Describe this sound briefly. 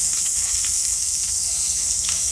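Steady high-pitched hiss of insects chirring, with a few faint clicks scattered through it.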